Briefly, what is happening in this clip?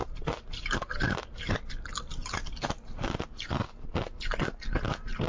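Thin, clear sheets of ice crunched, snapped and chewed close to a clip-on microphone: a dense, rapid run of sharp crackles and cracks that keeps going throughout.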